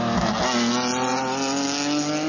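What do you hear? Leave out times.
Porsche 911 GT3 Cup race car's flat-six engine, loud, revving up and dropping in pitch as it shifts gear and drives past, again and again.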